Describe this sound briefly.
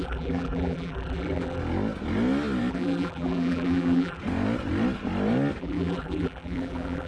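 Husqvarna TX300 two-stroke enduro motorcycle engine revving in short, repeated throttle blips, its pitch rising and falling again and again under load on a steep rocky climb.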